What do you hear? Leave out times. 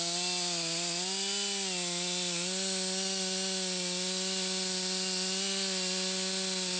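Stihl MS 500i fuel-injected two-stroke chainsaw at full throttle, cutting into a beech trunk, its pitch dipping and wavering under load.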